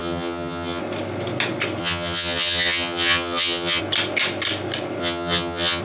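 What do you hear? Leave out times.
Pet budgerigar chirping in short high calls.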